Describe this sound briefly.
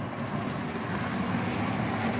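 Athearn model diesel locomotive running along a model railroad track.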